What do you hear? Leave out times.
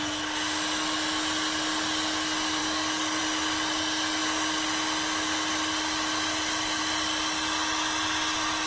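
Heat gun switched on.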